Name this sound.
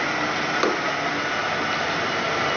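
machine whir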